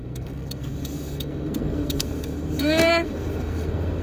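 Steady low hum of a car's engine and road noise heard inside the cabin while driving slowly in traffic. About three seconds in, the driver makes a brief voiced sound that rises, then holds.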